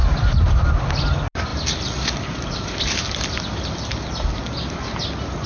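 Low thumps and rumble for about two seconds, then a cut to quiet outdoor ambience with faint, scattered short bird chirps.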